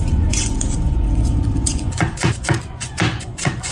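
Kitchen knife chopping garlic cloves on a plastic cutting board: about six sharp, uneven chops in the second half, after a stretch of low rumble.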